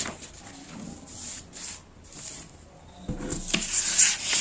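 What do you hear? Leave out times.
Pen scratching on paper in short spells, with sheets of paper rustling and sliding as they are moved over the page.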